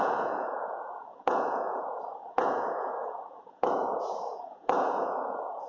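Six sharp knocks from indoor cricket play, about one a second, each ringing out in a long echo through a large bare hall.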